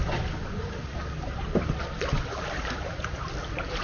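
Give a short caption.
Kayak paddling on calm water: paddle blades dipping and water dripping and splashing, with a few sharp clicks over a steady low rumble.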